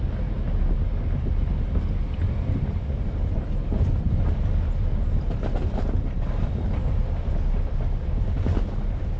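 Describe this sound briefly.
Vehicle engine running steadily with a low rumble as it drives, with wind buffeting the microphone.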